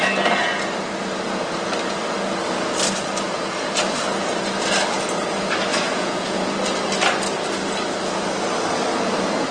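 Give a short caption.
Long-reach demolition excavator running steadily as it breaks up a concrete structure.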